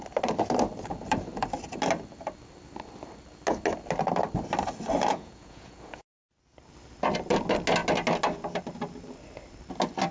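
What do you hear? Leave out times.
Small plastic Littlest Pet Shop figurines hopped by hand along toy-house floors: quick runs of light clicks and taps in bursts.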